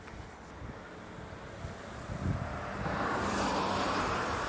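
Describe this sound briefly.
Wind rumbling on the microphone.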